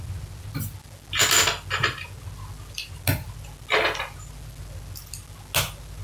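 Plastic K'nex rods and connectors being handled and snapped together: scattered clicks and short plastic rattles, the loudest about one and a half seconds in.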